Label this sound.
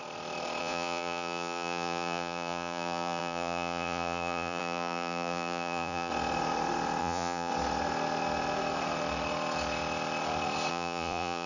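spray gun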